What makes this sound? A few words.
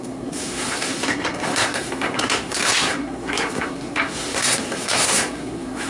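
paper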